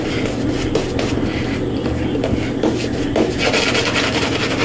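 Razor blade scraping through lathered beard stubble on the cheek in a run of short strokes with the grain, busiest near the end.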